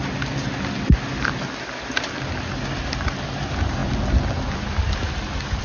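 Light rain with scattered drops ticking, over a low steady hum that stops about one and a half seconds in. A single sharp low thump comes about half a second in, and a low rumble sets in about three and a half seconds in.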